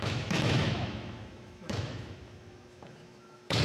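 A volleyball being struck by hands and arms four times, sharp smacks that ring out and die away slowly in a large gym; the hits about half a second in and near the end are the loudest.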